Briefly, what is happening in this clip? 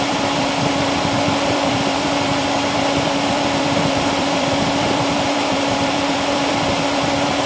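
Dell Dimension E521's BTX CPU cooling fan running fast under 100% CPU load, though not at its top speed: a steady rushing of air with a low hum tone over it.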